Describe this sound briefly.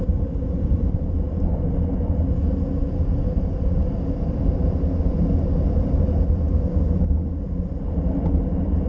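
Steady wind rush buffeting the microphone of a handlebar-mounted GoPro Session on a road bike descending fast, with the tyres rumbling on the asphalt.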